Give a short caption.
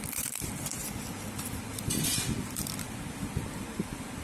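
Crackling clicks of a plastic surprise-toy tray and its foil wrapper being handled.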